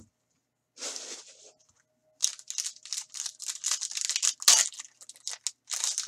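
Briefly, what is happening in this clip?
Hands unsealing and opening a hockey trading-card box: cardboard and wrapping rustle in short strokes with a few knocks.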